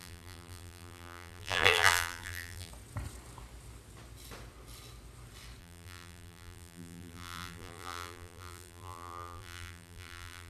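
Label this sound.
safety razor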